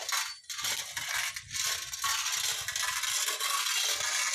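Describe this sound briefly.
Wind-driven bird- and rat-scaring rattle (giraka) made from a metal can, clattering as its vane spins in the wind.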